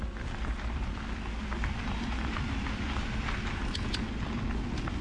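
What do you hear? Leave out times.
Wind buffeting the microphone of a camera worn by a rider on a mountain bike, over a steady rumble of the tyres on a gravel track, with frequent small crunches and rattles from the stones and the bike.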